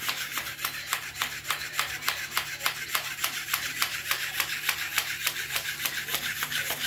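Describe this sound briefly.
A cat licking a plush fish toy.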